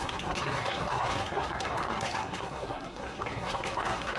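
Thick okra stew stirred with a ladle in a stainless steel pot: irregular wet sloshing and bubbling.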